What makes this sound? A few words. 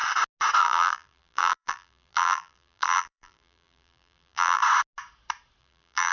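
static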